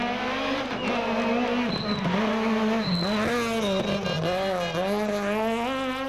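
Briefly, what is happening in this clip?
Kit-Car and S1600 rally cars' high-revving four-cylinder engines driven hard, revs climbing and dropping sharply with gear changes and lifts, over several passes one after another.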